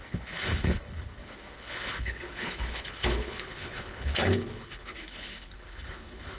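Steel toolbox on a trailer being unlatched and opened: a few light knocks and rattles, then two metallic clanks about three and four seconds in, each ringing briefly.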